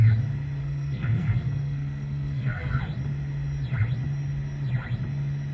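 Stepper motors of a home-built CNC router driving the gantry through a quick engraving-style toolpath. A steady low motor hum changes pitch and briefly breaks with each new move, roughly every second, and a short higher sound comes at each change.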